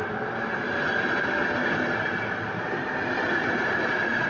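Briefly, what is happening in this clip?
CFR passenger carriages rolling past at close range, their wheels running on the rails with a steady high-pitched squeal.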